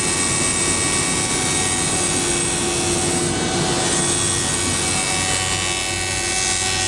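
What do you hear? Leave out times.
SCM Compact 23 K throughfeed moulder running steadily, its motors and spinning cutter heads giving a loud whine made of many steady tones as wood is fed through.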